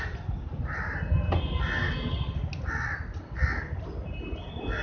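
Crows cawing, about six separate caws at uneven intervals, over a steady low rumble.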